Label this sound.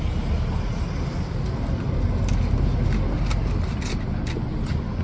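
ambient noise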